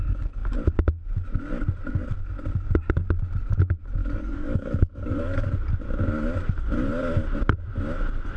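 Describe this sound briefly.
Dirt bike engine revving up and down over and over as it is ridden hard along a rough snow trail, with frequent knocks and rattles.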